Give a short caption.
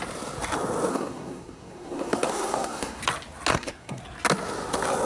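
Skateboard wheels rolling over a concrete skatepark, rising and falling as the board carves. Many sharp clacks of the board popping and landing cut through the rolling.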